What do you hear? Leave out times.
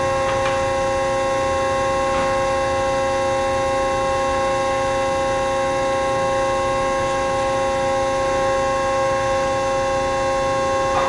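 Steady machine hum made of several even, high tones that do not change, with a few faint ticks.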